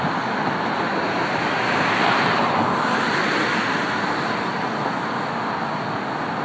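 Road traffic: a steady hiss of car tyres on the road, swelling as one car passes about halfway through.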